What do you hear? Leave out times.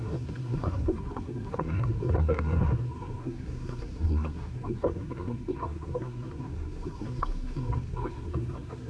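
Small fishing boat on open lake water: water lapping and slapping against the hull with many short knocks, over a low rumble and a faint steady hum.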